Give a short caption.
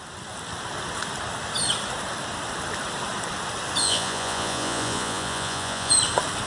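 Steady hiss of rain falling on a river.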